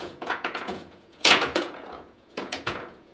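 Table football in play: the ball knocked about by the plastic figures, with rods clacking and banging against the table. It comes as an irregular run of sharp knocks, loudest about one and a half seconds in.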